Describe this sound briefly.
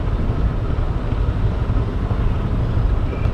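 Scooter on the move: a steady, unbroken rumble of its small engine and road noise.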